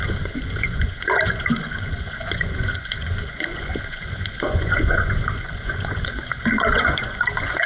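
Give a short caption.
Underwater sound picked up by a GoPro in its housing below a pier: a low rumble of moving water with frequent irregular clicks and crackles.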